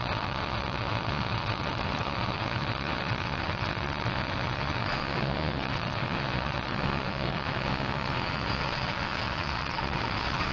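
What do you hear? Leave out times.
International DT466 7.6-litre inline-six turbo diesel engine of a 2006 International 4400 truck running steadily.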